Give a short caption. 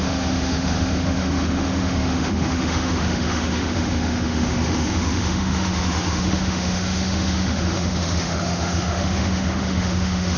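Steady excavator engine sound running throughout, with the remote-control excavator working its arm.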